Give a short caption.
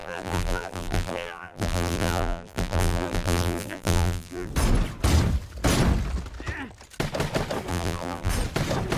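Action-film gunfight: repeated gunshots and bullet impacts with shattering and debris, in dense runs broken by a couple of brief lulls.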